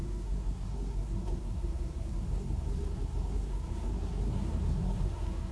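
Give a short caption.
BMW 540i E34's 4.0-litre V8 idling steadily, heard for its intake noise.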